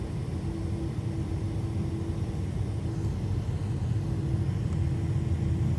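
Boeing 747 airliner taxiing, heard inside the cabin: a steady low rumble of engines and rolling that grows slightly louder, with a faint steady hum that comes and goes.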